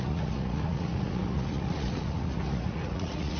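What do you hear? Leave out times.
Steady hum inside a Taipei Metro C341 train car.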